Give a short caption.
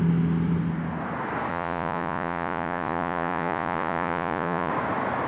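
Road traffic.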